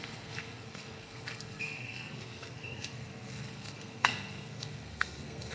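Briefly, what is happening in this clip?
Steel spoon stirring wet chopped lemon and chilli-powder mixture in a glass bowl.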